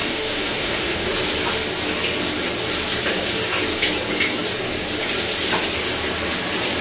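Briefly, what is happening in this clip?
Water pouring and dripping steadily, with many sharp splashes and drips mixed into the flow.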